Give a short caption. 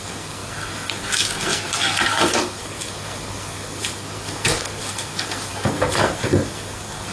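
Split firewood logs being lifted from a metal log rack and stacked into an unlit fireplace: irregular wooden knocks and clunks of log on log, a dozen or so.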